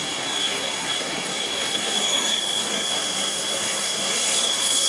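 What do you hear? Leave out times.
ÖBB class 1142 electric locomotive and its Intercity coaches pulling away slowly at departure, with a steady rolling noise throughout.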